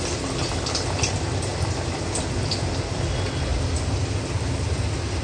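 A disc of adhirasam (sweet rice-flour dough) deep-frying in hot oil in a steel kadai as it puffs up: a steady sizzle and bubbling, with scattered small crackles.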